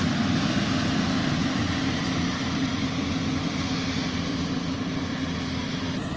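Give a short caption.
Yanmar YH850 rice combine harvester running steadily while harvesting, its diesel engine and threshing machinery a dense drone that grows gradually fainter as it moves away.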